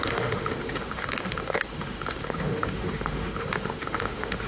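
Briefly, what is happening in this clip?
Two trotters' hooves on a wet, puddled paved road, with sharp irregular clicks and splashes over a steady hiss.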